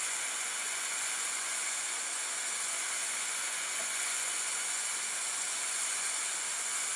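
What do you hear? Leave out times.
Kärcher K2 Compact electric pressure washer spraying a jet of water onto a rough textured wall.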